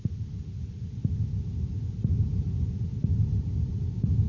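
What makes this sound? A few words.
soundtrack pulse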